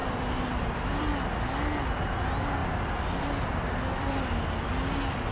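Emax 2206 1500 kv brushless motor on a small electric 3D foam plane, driving an APC 8x4.1 prop. Its whine rises and falls again and again as the throttle is worked to hold a low hover, over a steady low rumble.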